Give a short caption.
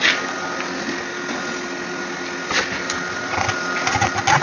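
Handheld angle grinder with a cut-off disc cutting steel in two long loud spells. Between them the tool hums steadily, with sharp metal clicks and knocks.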